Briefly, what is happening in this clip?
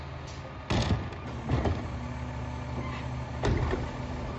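International garbage truck's diesel engine idling.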